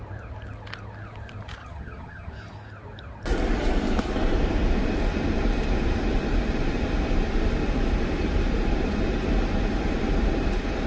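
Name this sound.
car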